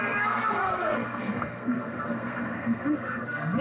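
A theatre audience laughing, with a man's voice over it, heard through a television's speaker.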